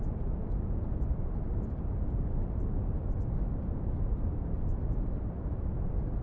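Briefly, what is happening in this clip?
Brown noise: a steady, unchanging rush of hiss with most of its weight in the low rumble.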